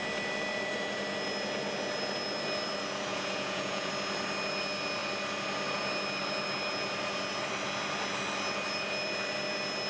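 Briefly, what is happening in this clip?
Helicopter engine and rotor heard from inside the cabin in flight: a steady drone with several high, steady whining tones.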